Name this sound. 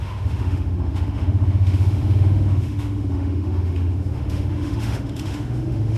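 vehicle engine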